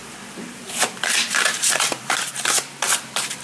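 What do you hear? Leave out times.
A tarot deck being shuffled by hand.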